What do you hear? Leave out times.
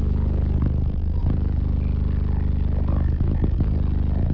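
Two Deaf Bonce Apocalypse 12-inch car subwoofers playing a loud, steady, deep bass note at extreme excursion, heard inside the cab. A few short knocks sound over the bass.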